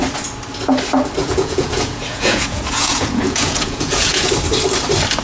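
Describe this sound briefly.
Scraping and rubbing on the spruce top of an old violin as a small hand tool takes an old paper patch off a reopened crack, in irregular clusters of short strokes.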